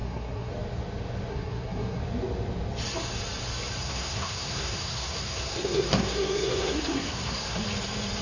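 Kitchen faucet turned on about two and a half seconds in, then water running steadily with a hiss, for rinsing the fish.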